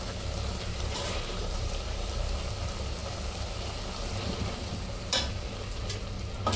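A metal potato masher pressing and working soft boiled carrots in milk inside a pressure cooker, the mixture sizzling steadily over the flame. The masher clanks sharply against the cooker about five seconds in, knocks lightly twice soon after, and clanks again at the very end.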